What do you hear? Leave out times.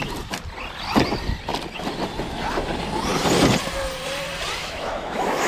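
Brushless electric RC truck being driven hard: its motor whine rises and falls again and again as it speeds up and backs off, with surges of tyre and gravel noise.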